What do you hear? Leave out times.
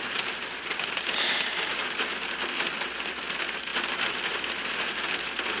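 Rain drumming on a car's roof and windshield, heard from inside the cabin as a steady patter with a few sharper drop ticks, over a low steady hum.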